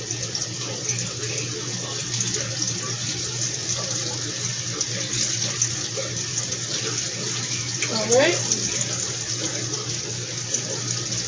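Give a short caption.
Battered catfish and green tomatoes frying in hot oil in pans on an electric stove.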